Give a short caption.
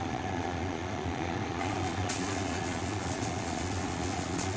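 Electric arc welding on a steel pipe.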